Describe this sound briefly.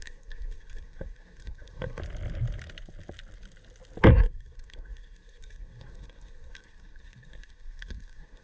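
Underwater ambience picked up by a camera in the sea: a constant fine crackling and hiss with low rumbles of movement.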